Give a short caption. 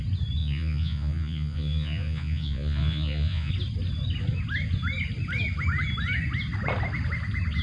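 Birds chirping repeatedly in short high calls over a steady low rumble.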